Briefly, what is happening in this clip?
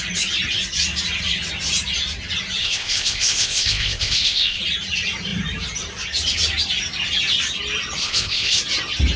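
Many aviary birds chirping and calling at once, a dense unbroken chatter.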